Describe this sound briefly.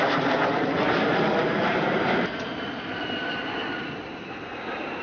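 General Dynamics F-111 Aardvark jet climbing away overhead, its twin turbofan engines loud, with sweeping, phasing tones as it passes.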